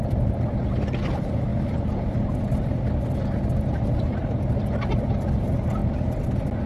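Steady low mechanical hum of a running forced-air electric egg incubator, its heater on and bringing the temperature up, with a couple of faint ticks. The recording is sped up.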